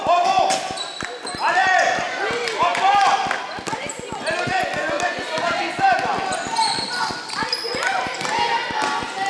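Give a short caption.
A basketball being dribbled and bounced on a gym floor, in repeated knocks, over voices of players and coaches calling and shouting throughout.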